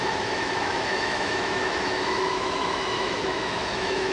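Kaohsiung MRT Red Line metro car heard from inside while running: a steady rumble of wheels on rail with a steady hum of a few tones over it.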